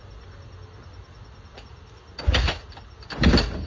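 Supermoto dirt bike engine revved twice in short bursts, about a second apart, over a low steady rumble.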